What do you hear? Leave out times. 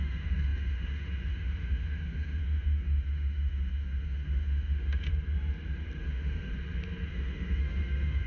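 Car driving on a wet road, heard through a hood-mounted action camera: a steady, heavy low rumble of wind and road noise.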